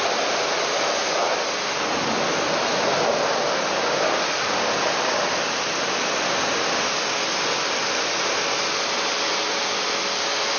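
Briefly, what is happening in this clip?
Pressure-washer lance spraying a jet of water onto a car's bonnet: a steady hiss of spray that holds at one level.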